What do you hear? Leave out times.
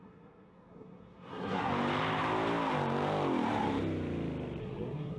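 Ford Mustangs, one of them a Shelby GT500, accelerating hard past the camera one after another. There are four loud runs, each a rising engine note; the longer runs drop in pitch at gear changes.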